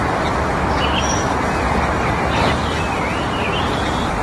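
Small birds chirping a few times over a steady background hubbub of outdoor noise.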